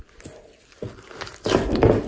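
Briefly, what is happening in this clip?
Hands kneading, pressing and stretching glossy slime mixed with foam beads, giving irregular squishes and soft thunks.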